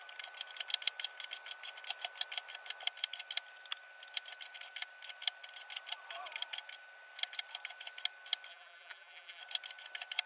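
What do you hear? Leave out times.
Japanese hand plane (kanna) shaving wood, a rapid run of sharp strokes over a faint steady high tone.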